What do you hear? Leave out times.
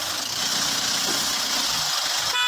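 Vehicle engine running steadily.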